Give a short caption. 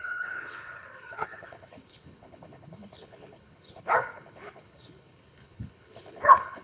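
Border collie puppies grumbling and play-growling as they wrestle with a person.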